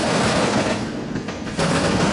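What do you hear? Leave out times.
Double-stack container freight train passing close by, its wheels clattering on the rails in a steady rhythm.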